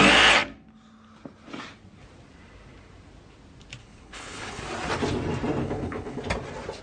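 A power tool runs in one short, loud burst of about a second with a rising whine. Then, after a quiet pause, comes a stretch of rustling and scattered light knocks as building materials are handled on the van floor.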